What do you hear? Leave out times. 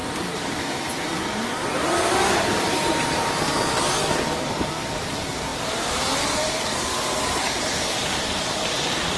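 Steady wind and rolling noise from a camera riding along on a moving bicycle.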